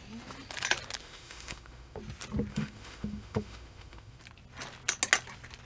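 Metal clothes hangers clacking and scraping along a garment rack rail as suit jackets are pushed aside, with a short rattle about a second in and a quick run of clacks near the end.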